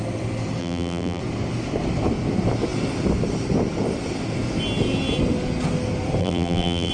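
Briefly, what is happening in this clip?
Sumitomo crawler excavator's diesel engine running steadily as the machine works.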